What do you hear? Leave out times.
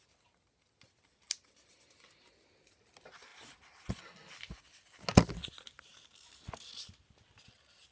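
Kraft-paper origami beetle crinkling and rustling as it is handled and turned.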